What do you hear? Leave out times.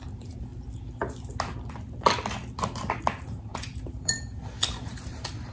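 Close-miked chewing of a mouthful of taco, with wet mouth smacks and clicks scattered through, over a steady low hum.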